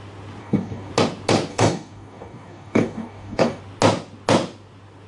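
Sharp wooden knocks from a hammer tapping a hardwood frame-and-panel board: three quick knocks a little over a second in, then four more about half a second apart.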